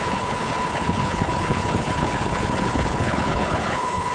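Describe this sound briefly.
Steady aircraft engine noise: an even rush with a constant high whine running through it.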